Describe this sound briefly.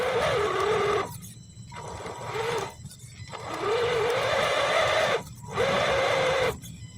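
Radio-controlled scale crawler truck's small electric motor and gearbox whining in repeated bursts as the throttle is applied and released, the pitch rising and falling, with short pauses between.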